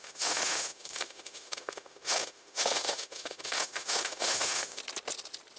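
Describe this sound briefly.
Irregular rustling and crinkling of woven plastic sacking, with a dozen or so sharper crackles, as a sack is handled and carried.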